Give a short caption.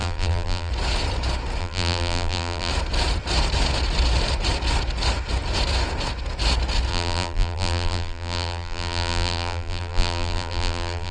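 Riding noise of a Piaggio MP3 500 three-wheeled scooter at road speed: wind rushing over the microphone with a deep, fluttering rumble, mixed with the steady sound of the single-cylinder engine and the tyres on the road.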